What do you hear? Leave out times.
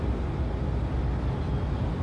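Steady low rumble of vehicle noise.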